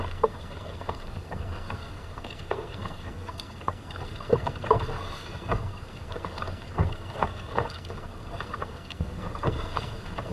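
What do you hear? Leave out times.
Kayak being paddled with a double-bladed paddle: irregular stroke splashes and water movement at the hull.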